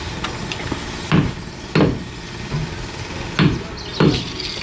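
Sharp knocks of a hand tool striking timber, four in two pairs with about two seconds between the pairs, like steady hammering or chopping on wood.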